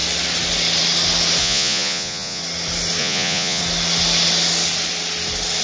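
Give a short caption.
Pressure washer spraying car shampoo through a BEARFORCE foam cannon: a steady, loud hiss of foam spray with a low hum underneath.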